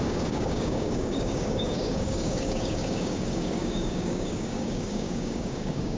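Steady low outdoor background noise in open countryside, with a few faint high chirps about one and a half to two and a half seconds in.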